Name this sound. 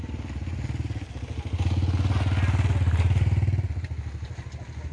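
engine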